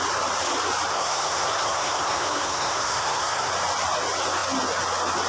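Steady rushing background noise with a low hum underneath, and a single soft click about half a second in.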